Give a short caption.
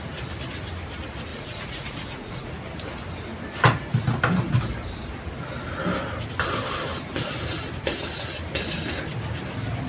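Makeup brush rubbing setting powder onto a wig's lace.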